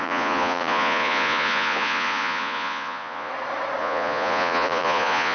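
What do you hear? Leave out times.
Cars passing on a two-lane road.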